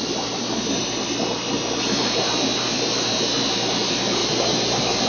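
Steady bubbling and water noise of aquarium air lines and filters, with a steady low hum underneath.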